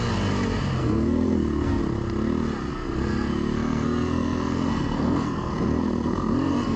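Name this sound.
motorcycle engine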